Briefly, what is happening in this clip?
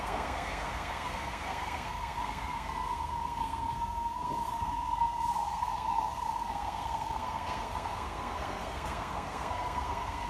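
Interior of a Kawasaki & CSR Sifang C151A metro train carriage running along the line.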